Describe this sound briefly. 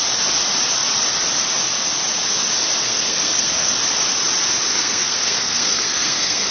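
Steady, unbroken rush of water from a mountain waterfall cascading down rock.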